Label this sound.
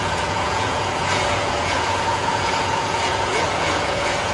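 machine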